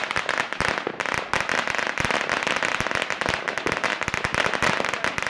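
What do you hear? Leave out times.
Many firecrackers going off at once in a dense, unbroken rapid crackle of sharp pops.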